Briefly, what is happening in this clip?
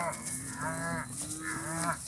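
Herd of Scottish Highland cattle mooing.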